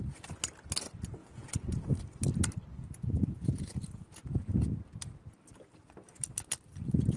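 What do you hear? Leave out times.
Knife blade scraping and prying barnacles off a small sea turtle's shell: irregular sharp clicks and scrapes, over low, dull bumps from handling.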